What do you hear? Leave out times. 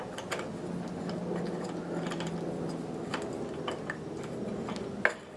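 A plastic star knob being threaded onto a bolt to clamp a wooden ring under a wooden bar on a table saw sled.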